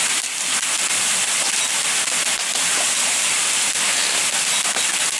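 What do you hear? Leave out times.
Wood campfire burning: a steady hiss from the flames with frequent irregular pops and snaps from the burning logs.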